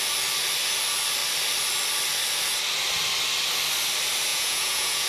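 Angle grinder running, its disc grinding the steel edge of a rotary lawnmower blade to take out a nick. The steady whine and grinding hold throughout.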